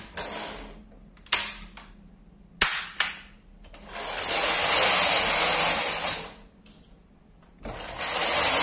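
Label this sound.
knitting machine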